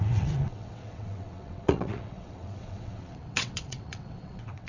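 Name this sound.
crab shell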